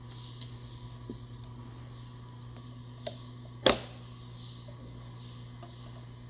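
Small metallic clicks of snap-ring pliers working the piston-pin retaining ring in a John Deere 4010 piston, with one sharp snap about four seconds in, over a steady low hum.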